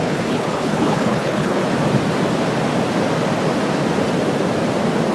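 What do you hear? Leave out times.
Niagara River rapids rushing, a steady, unbroken wash of white water.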